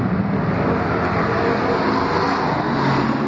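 Several street stock race cars' engines running as the cars lap an oval track, their overlapping pitches shifting as the cars go by.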